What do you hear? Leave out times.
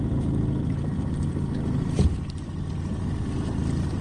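A small boat's motor running steadily at a low hum.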